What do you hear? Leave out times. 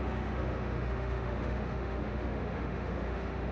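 Jabiru light aircraft's engine and propeller droning, heard from inside the cockpit on a landing approach.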